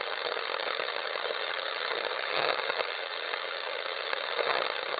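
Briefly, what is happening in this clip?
Shortwave receiver in AM mode being tuned across the 80-metre band and played through a small external speaker: steady static hiss.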